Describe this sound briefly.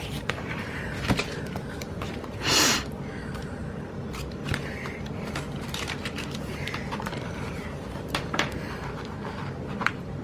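Paper sticker sheets and planner pages being handled: scattered light clicks and rustles.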